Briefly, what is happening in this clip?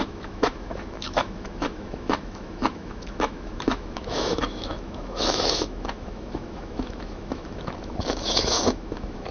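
A person eating close to the microphone: a steady run of wet chewing clicks and crunches, broken by four louder slurps.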